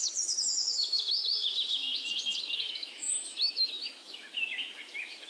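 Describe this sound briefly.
Birds chirping and singing, with high warbling phrases and fast trills overlapping and coming and going.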